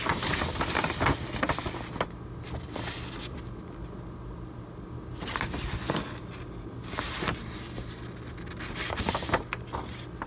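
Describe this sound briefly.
Old vintage paper documents being handled: the sheets rustle, crinkle and scrape in irregular bursts as they are lifted, turned over and shuffled.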